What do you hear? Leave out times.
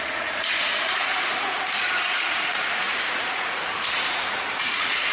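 Ice hockey play: a steady scrape of skates on the ice.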